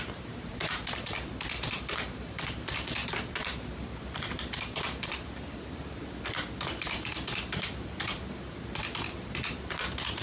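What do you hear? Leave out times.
Pencil writing on paper.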